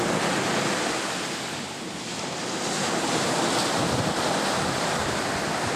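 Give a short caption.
Sea surf breaking close by on a beach.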